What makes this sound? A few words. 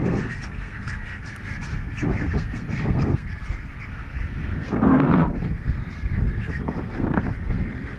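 geese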